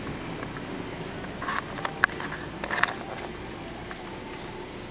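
Store ambience: a steady low hum with a few short clicks and rustles as someone walks the aisle, the loudest a sharp click about two seconds in.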